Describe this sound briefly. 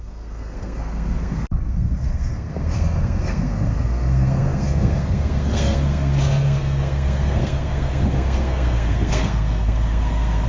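Farm tractors and a telehandler running at a silage clamp.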